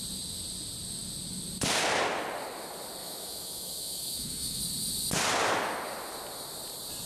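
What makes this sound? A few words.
rifle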